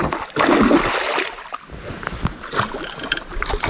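A hooked pike thrashing and splashing at the water's surface beside the boat, a loud splashing for about the first second and a half. After that come scattered short clicks and knocks.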